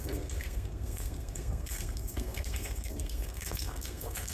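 Chewing and biting into a chocolate bar held in its plastic wrapper, with faint wrapper crinkling and scattered small clicks; one sharper click comes about three and a half seconds in.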